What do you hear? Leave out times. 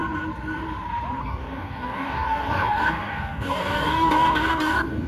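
A car at a street sideshow is doing donuts: its engine revs hard, its pitch rising and falling over and over, over steady tyre screech.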